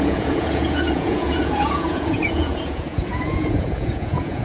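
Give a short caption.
GWR Class 150 Sprinter diesel multiple unit running into the platform: a steady rumble of its engines and wheels on the rails.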